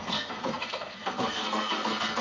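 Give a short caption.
Continuous scratchy rustling and rapid clicking of a plastic long-handled pooper scooper being scraped and worked over a playpen floor mat.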